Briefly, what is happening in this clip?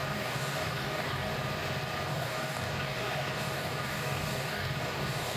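EMD SD40-2 diesel-electric locomotive, with its 16-cylinder two-stroke 645 engine, running steadily under power as it pulls a freight train, with a steady whine through it. It is heard from a vehicle driving alongside.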